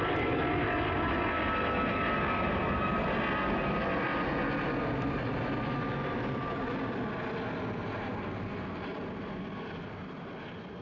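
Boeing 777-200ER's twin Rolls-Royce Trent 800-series turbofans at climb power just after takeoff: a loud jet roar with a high whine that slides slowly down in pitch, fading over the last few seconds as the airliner moves away.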